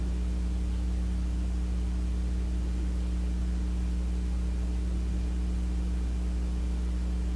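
Steady electrical hum with a low buzz and its higher overtones, over constant hiss: recording noise.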